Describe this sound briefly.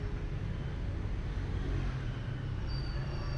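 City street ambience: a steady low rumble of road traffic.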